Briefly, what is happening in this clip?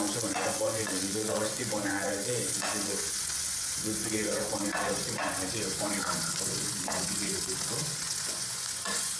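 Paneer pieces sizzling in hot oil in a nonstick wok, with a metal spoon now and then clicking against the pan as they are turned.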